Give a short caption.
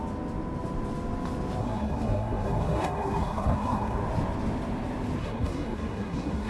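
Duewag/Kiepe B80D light-rail car running, heard from inside the passenger compartment: a steady rumble of wheels on track under steady electric hums.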